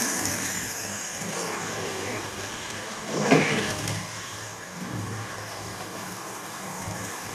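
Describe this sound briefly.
Model GWR Class 56xx tank locomotive by Bachmann running steadily along the layout's track, its small electric motor and wheels on the rails making a continuous mechanical hum.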